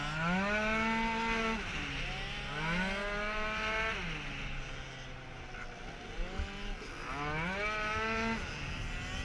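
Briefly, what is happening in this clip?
Tuned two-stroke racing scooter engine under hard throttle, heard from the rider's helmet.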